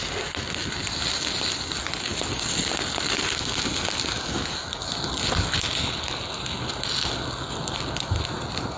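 Wood campfire of coals and flames crackling under a wire grill grate, with irregular sharp snaps, the loudest about five and a half seconds in.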